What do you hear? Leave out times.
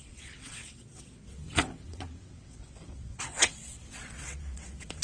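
Clear plastic sleeves of a binder album crinkling and swishing as pages are turned.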